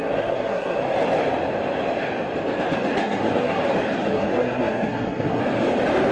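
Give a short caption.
Double-stack intermodal freight train's container cars rolling past close by: a loud steady noise of steel wheels on rail, with clickety-clack as the wheels pass over rail joints.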